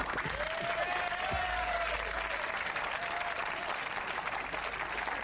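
Studio audience applauding steadily, with a long cheer or whoop over the clapping in the first half.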